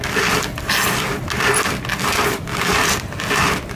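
Two plastic tubs of sand slid quickly back and forth across a tabletop, making a rhythmic scraping and rubbing of about two strokes a second as they shake a model bridge in a simulated earthquake test.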